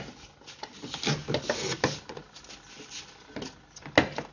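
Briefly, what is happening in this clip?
A twin-tub washing machine's plastic cover panel being handled against the machine body.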